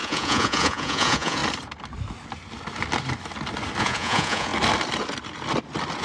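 Paper fast-food wrappers and bag being crumpled and rustled, crackling in several bursts.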